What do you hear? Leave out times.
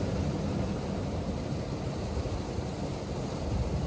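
A WashTec EasyWash rollover car wash running: its gantry travels on its rails while the green SofTecs brushes spin against the car and water sprays, making a steady whirring, splashing noise.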